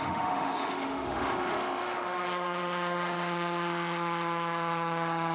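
A steady engine drone, a hum with many even overtones that sinks slowly in pitch.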